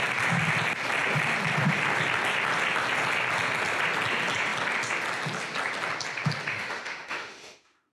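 Congregation applauding, a steady clapping that tapers away about seven and a half seconds in.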